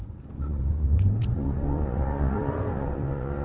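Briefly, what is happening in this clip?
BMW 530e plug-in hybrid's turbocharged 2.0-litre four-cylinder petrol engine under full acceleration from a standstill, heard inside the cabin.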